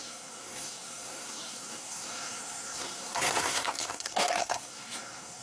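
Handling noise: a short cluster of crackles and clicks about three and a half seconds in, lasting a little over a second, after a few seconds of faint steady background hiss.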